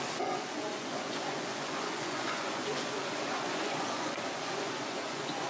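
Steady rush of running water, with a sharp knock about half a second in and a few light clicks as sea urchin shells are handled.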